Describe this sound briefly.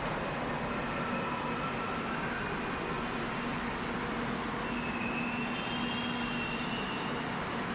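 Kolkata Metro train braking into the platform, with thin high squeals from the brakes and wheels over a steady rumble and hum as it slows to a stop.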